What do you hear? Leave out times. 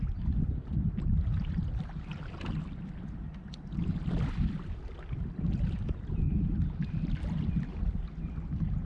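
Wind buffeting an action camera's microphone in an uneven, gusting low rumble, with small waves lapping at a shingle shore.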